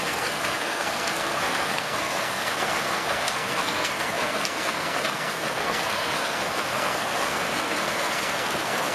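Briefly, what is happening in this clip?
Hailstorm: hail and heavy rain pelting the ground, a dense, steady hiss of countless small impacts.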